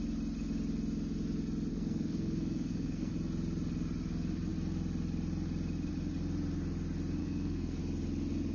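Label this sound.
motorcycle engine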